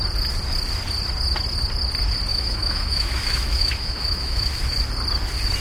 walk with two long strips of thin paper ... which are softly touching peaks of high grass in late may, crickets, birds, flies, butterflies, dragonflies, wind, distant traffic noise and much more ...